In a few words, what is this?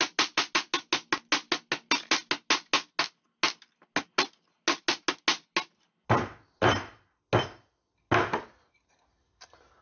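hatchet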